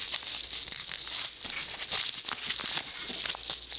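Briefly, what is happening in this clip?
A yellow paper mailer envelope being handled and opened.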